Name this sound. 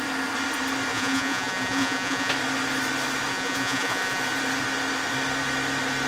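stepper motor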